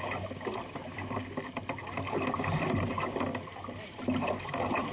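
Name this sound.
water splashing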